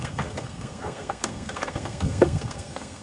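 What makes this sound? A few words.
screwdriver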